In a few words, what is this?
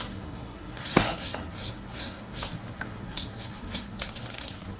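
clicks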